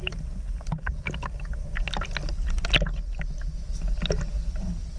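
Underwater sound picked up by a submerged camera: a steady low rumble with many scattered small clicks and ticks from the water.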